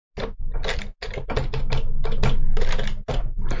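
Quick run of key presses on a computer keyboard, about five clicks a second, starting a third of a second in: keystrokes moving through a file in the Vim editor, over a faint low hum.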